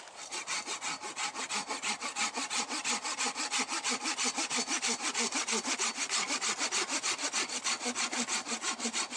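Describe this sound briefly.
Hand pruning saw cutting through dead wood with quick, even back-and-forth strokes. There is a longer, quieter spell of sawing.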